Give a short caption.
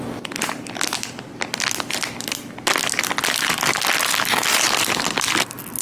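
Plastic and foil snack wrappers crinkling and tearing as they are opened by hand, in three bursts.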